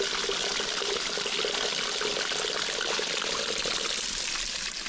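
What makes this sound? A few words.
running water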